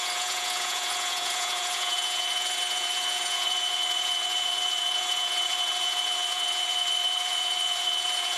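Metal lathe running while a boring bar cuts inside the bore of a naval brass gear blank: a steady hissing cut over a steady machine whine, the higher whine growing stronger about one and a half seconds in.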